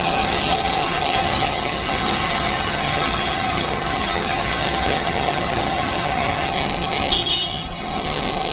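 Steady outdoor din with a truck engine running and a steady hum tone throughout. A short sharp click-like sound comes about seven seconds in.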